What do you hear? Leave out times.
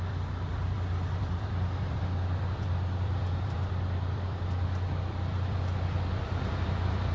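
MAN TGX 26.440's 440 hp Euro 6 straight-six diesel idling, a steady low hum heard from inside the truck's cab.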